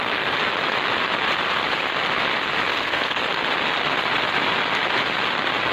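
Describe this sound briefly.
Heavy monsoon rain falling steadily on wet ground and puddles, a dense, even hiss.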